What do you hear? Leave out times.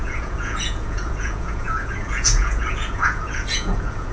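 Pet bird giving short, high chirping calls scattered through, over a steady low hum.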